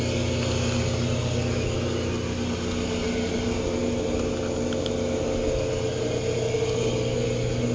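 Hot tub jet pump running with a steady hum, water churning and bubbling from the jets.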